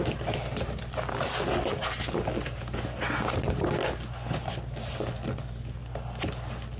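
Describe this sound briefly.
Rustling and crinkling of a plastic folder, a ring binder and papers being handled, with scattered clicks and knocks.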